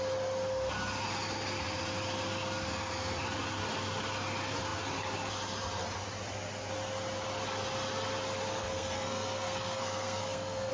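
Bagless canister vacuum cleaner running steadily, its motor giving a constant whine.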